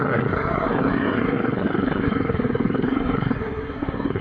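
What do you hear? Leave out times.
Honda CRF250L's single-cylinder four-stroke engine running at low revs on a slow trail ride.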